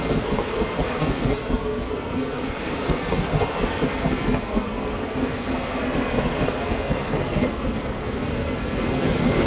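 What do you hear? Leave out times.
An ÖBB passenger train runs past close by, its wheels rattling on the rails.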